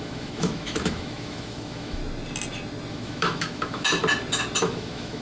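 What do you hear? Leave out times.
Scattered light metal clicks and clinks of screws being undone with a screwdriver on a Nerf blaster's metal U-channel.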